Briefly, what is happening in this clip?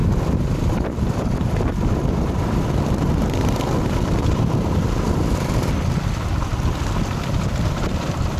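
Motorcycle under way at speed: a steady rush of wind over the microphone, with the bike's engine and road noise running underneath.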